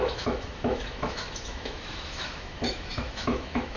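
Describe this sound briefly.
Forks and knives clicking and scraping on ceramic dinner plates during a meal, in a few irregular light knocks and clinks.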